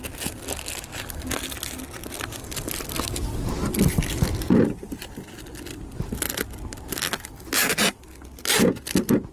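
Paper crinkling and rustling as a bundle of apple scion sticks is wrapped and taped, with several short tearing sounds in the second half.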